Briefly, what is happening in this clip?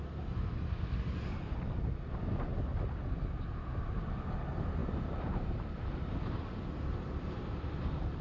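Motor scooter running while riding along a road, its engine note mixed with steady wind rush on the action-camera microphone.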